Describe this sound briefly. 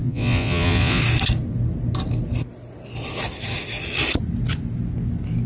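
Foam board being cut by hand on a cutting mat: about half a dozen short rasping strokes with sharp clicks between them.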